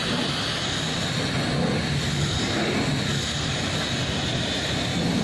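Pressure washer running steadily, its high-pressure water jet spraying over a soapy car's windscreen and roof.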